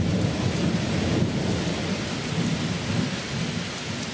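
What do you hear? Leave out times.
Heavy rain pouring onto pavement and trees.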